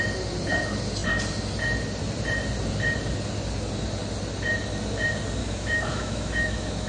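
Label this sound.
patient monitor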